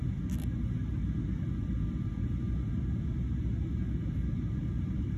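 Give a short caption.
Steady low rumble of jet airliner cabin noise, engines and airflow heard from a window seat as the plane descends, with a faint steady whine above it.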